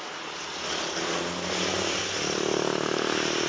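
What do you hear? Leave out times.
Road traffic passing close by.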